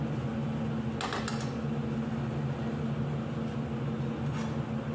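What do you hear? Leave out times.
A metal spoon scraping and clinking against non-stick frying pans as a vegetable filling is stirred, and the pans are moved about on the gas stove's grates, giving scattered clinks and knocks. Under it runs a steady low hum.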